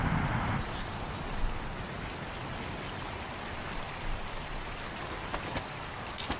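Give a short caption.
Steady outdoor hiss of wind.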